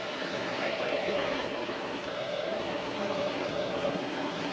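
Steady rushing noise of sea and wind along a rocky shore, with a faint steady tone that stops about four seconds in.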